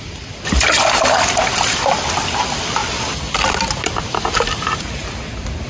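Wet shrimp tipped from a plate into a stainless steel frying pan: a slithering, pouring sound about half a second in, then a few sharp wet clicks and taps a couple of seconds later as they settle in the pan.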